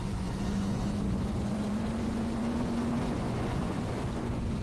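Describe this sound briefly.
BMW S1000RR inline-four engine heard from onboard under heavy wind rush.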